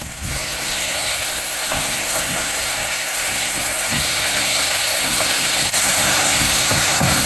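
Sliced kielbasa, onion and garlic sizzling in hot oil in a stainless steel skillet as chopped tomatoes are dropped in by hand. The steady sizzle grows louder, stepping up about five and a half seconds in, with a few light clicks.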